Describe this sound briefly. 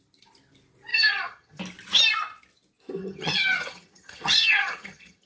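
Kitten meowing over and over while being washed in a basin of water.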